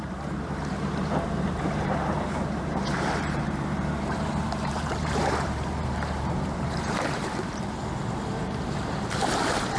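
Wind on the microphone and water lapping at the riverbank over a steady low drone. About nine seconds in comes a brief splash: a hooked fish being dragged through the shallows to the shore.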